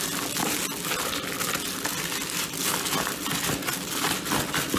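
Clear plastic food packaging and a disposable plastic glove crinkling and crackling irregularly as plant-based mince is squeezed out of the package into a bowl.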